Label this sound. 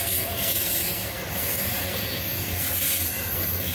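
freight train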